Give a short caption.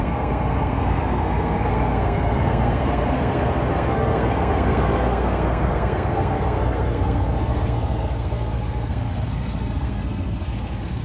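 British Rail Class 47 diesel locomotive, with its Sulzer twin-bank V12 engine.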